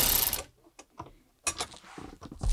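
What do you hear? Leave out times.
Electric ratchet spinning a socket to back out one of the 10 mm bolts holding the head unit.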